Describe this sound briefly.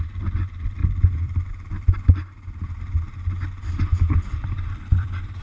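Wind buffeting the microphone of a helmet-mounted action camera as a low, uneven rumble, with scattered knocks and rubbing from the helmet and camera being handled.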